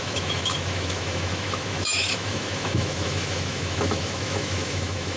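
A metal spoon clinking and scraping against a nearly empty glass jar, scraping out the last of its contents. There is a short, louder clatter about one and a half seconds in, then a couple of light knocks.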